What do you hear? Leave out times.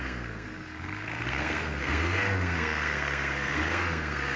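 Fiat 1.9 TD four-cylinder turbodiesel of a homemade 4x4 tractor revved up and let back down again and again as it tries to drive out of deep mud.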